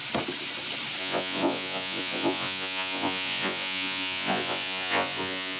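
Seasoned chicken pieces sizzling in a pot over a wood fire: a steady frying hiss with scattered short pops and knocks.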